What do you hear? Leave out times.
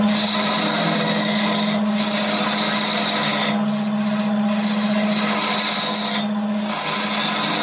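Wood lathe running with a steady hum while a hand-held turning tool cuts the spinning wooden vase blank.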